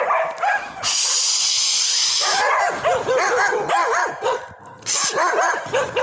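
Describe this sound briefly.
A pack of stray dogs barking and yipping almost without a break, many barks overlapping in quick succession.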